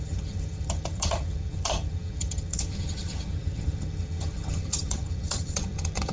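Scattered small clicks and taps of fingers handling a laptop's plastic cover and internal parts, over a steady low electrical hum.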